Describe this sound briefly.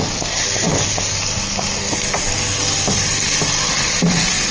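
Soaked moong dal sizzling in hot oil in a nonstick kadhai while a silicone spatula stirs it, with a steady hiss and a few short knocks of the spatula against the pan.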